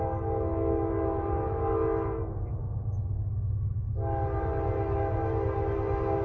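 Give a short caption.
Norfolk Southern diesel freight locomotive's air horn sounding a series of long blasts for a grade crossing as the train approaches.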